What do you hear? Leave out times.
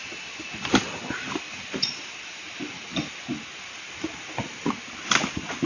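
Scattered sharp clicks and clinks of a metal chain being handled and fastened around a log.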